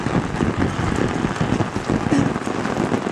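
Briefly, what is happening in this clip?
Steady, fairly loud rain falling: a dense hiss dotted with the ticks of individual drops.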